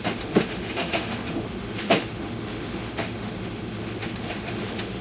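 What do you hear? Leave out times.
A loaf of French bread held crosswise in a small dog's mouth knocks and scrapes against a wooden shelf edge as the dog pushes it at a gap too narrow for it. There are a few scattered dull knocks.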